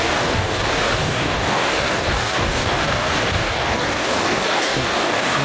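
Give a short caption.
Fast river current rushing over a riffle, with wind buffeting the microphone.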